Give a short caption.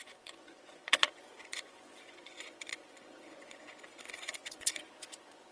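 Scattered sharp metallic clicks and clinks of a hand tool and steel parts being handled on a cast-iron milling vise as it is taken apart.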